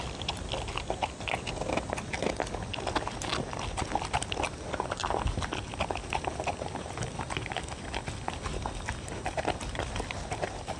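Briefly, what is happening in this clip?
Two dogs eating soft chicken, egg and bell pepper from wooden bowls close to a microphone: continuous wet chewing and licking, with many small clicks and knocks against the bowls.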